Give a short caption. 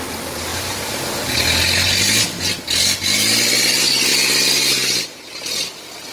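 Off-road pickup truck's engine labouring through a rocky river ford, with water rushing and splashing around the wheels.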